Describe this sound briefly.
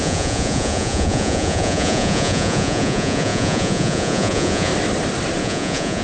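Heavy storm surf breaking and washing around rocks, a continuous rushing roar that swells as each wave comes in, with strong wind buffeting the microphone.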